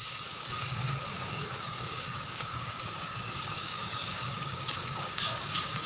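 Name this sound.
kitchen noise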